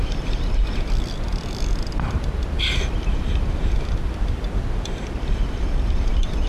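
Water lapping and splashing against a paddle board, over a steady low rumble, with a single sharp knock about two seconds in.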